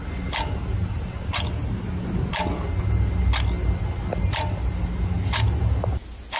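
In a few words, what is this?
clock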